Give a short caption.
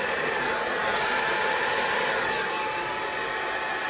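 Hair dryer blowing wet acrylic pour paint across a canvas.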